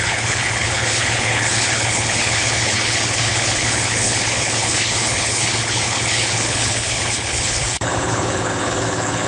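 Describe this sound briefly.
Portable electric motor-driven sprayer hissing as it shoots a jet of soapy water onto cattle, over the steady hum of its motor.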